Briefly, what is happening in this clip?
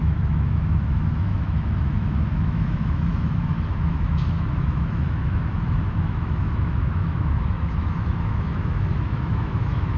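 Steady low rumble of distant traffic.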